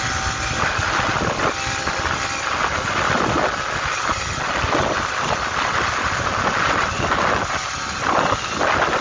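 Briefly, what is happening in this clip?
Yamaha R15 V4's single-cylinder engine running hard at high revs near top speed, about 104 to 116 km/h, under heavy wind noise on the microphone.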